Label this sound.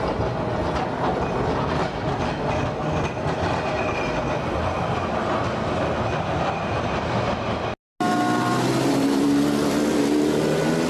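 tram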